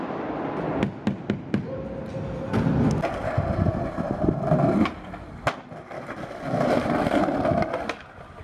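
Skateboards rolling and scraping over concrete and wooden ramps, with repeated sharp clacks of the boards popping and landing.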